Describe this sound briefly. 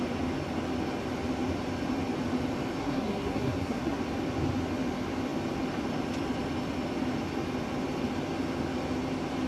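Steady cockpit noise of a Boeing 737 taxiing on the ground, with its engines at idle and the air conditioning running, under a constant low hum.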